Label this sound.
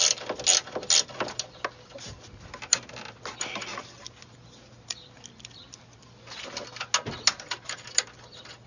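ratchet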